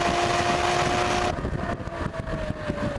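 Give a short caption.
Nissan Skyline GT-R R33's twin-turbo RB26DETT straight-six, on N1 turbos at 0.7 bar boost, pulling hard at full throttle.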